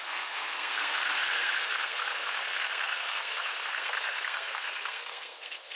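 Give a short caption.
A 15-car JR electric commuter train passing close by, its wheels running over the rails. The sound is sped up sixfold.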